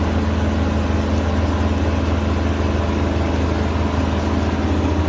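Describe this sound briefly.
Heavy diesel engines of a tow machine and a loaded Peterbilt log truck working under load as the truck is dragged through deep mud.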